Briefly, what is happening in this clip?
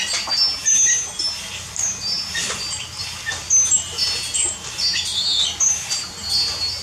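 A litter of young puppies suckling at their mother: many small wet clicks and smacks.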